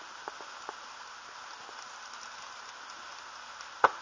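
Trangia alcohol burner's flame hissing steadily under a stainless canteen cup of heating water, with a few faint ticks early on and one sharp click about four seconds in.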